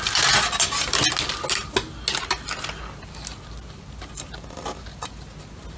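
Light clicks and rustles of an LED circuit board and its wiring being handled, quick and many in the first two seconds, then sparse and faint.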